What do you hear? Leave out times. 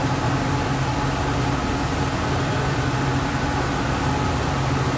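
A bank of five outboard motors on a speedboat running at full speed, a loud steady engine drone, with the rush of the churning wake and wind.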